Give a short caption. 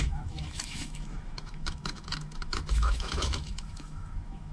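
Light, irregular clicks and taps of a precision screwdriver and tiny screws against the metal brackets inside an opened iPhone XR.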